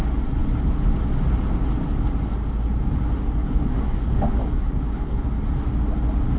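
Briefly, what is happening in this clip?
Steady low road and wind noise of a car cruising at highway speed, unchanging throughout.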